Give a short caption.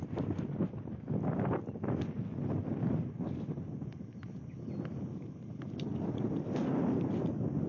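Wind buffeting the microphone in a loud, swelling rumble, with irregular crunching clicks on top.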